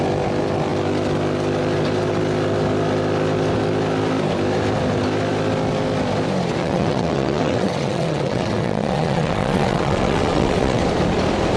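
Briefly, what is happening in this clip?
Modified Tillotson 212 single-cylinder go-kart engine (Mod 2 cam, Mikuni carburetor, billet rod) running hard under load, heard loud and close from on board the kart.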